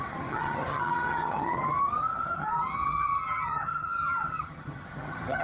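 Log flume boat running through water, with sloshing and rushing water. About one and a half seconds in, several overlapping siren-like wailing tones rise and fall together for about three seconds.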